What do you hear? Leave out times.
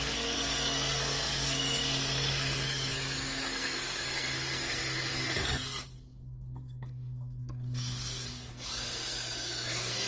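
Power drill boring holes through the aluminium Kirkey seat back brace, its motor whine rising and falling in pitch as the bit cuts. It runs in two long stretches with a short pause between.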